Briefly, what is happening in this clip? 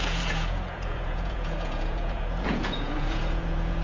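Truck engine running steadily to drive the crane's hydraulics, while the crane-mounted cutting head's chainsaw cuts through a pine trunk in two spells.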